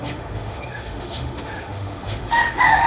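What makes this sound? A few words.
rooster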